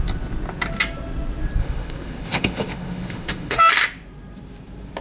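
Plastic grille cover being pried and pulled off a 10-inch subwoofer enclosure: a run of small clicks and knocks from the clips and screwdriver, then a louder scraping snap just before three and a half seconds in as it comes free.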